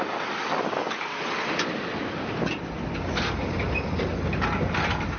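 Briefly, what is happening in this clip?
Heavy construction machinery at work: a diesel engine running amid clattering and knocking of dirt and stones.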